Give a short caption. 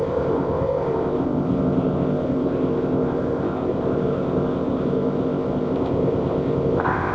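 Several motorcycle engines revving up and down over and over, their pitch rising and falling in overlapping sweeps over a steady low rumble. The nearest is the rider's own dirt bike, with others riding alongside.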